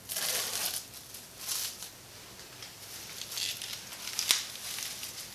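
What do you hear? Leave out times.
Plastic cling film crinkling in several bursts as it is unwrapped and pulled away from a slab of chocolate dough.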